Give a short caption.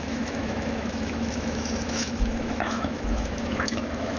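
Wet, sticky squishing and small irregular clicks of fingers kneading and pinching soft swallow dough and working it through stew.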